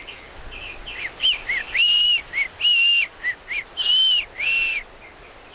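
Clear, high whistled notes in repeating phrases: a couple of short up-and-down notes followed by a longer held note, heard several times over a low rumble.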